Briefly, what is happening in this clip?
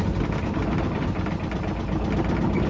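Small Kubota diesel engine of an Aixam Mega Multitruck van running under light throttle as the van creeps forward.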